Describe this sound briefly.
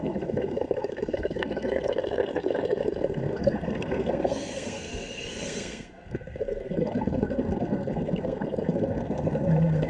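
Scuba diver breathing through a regulator, heard underwater.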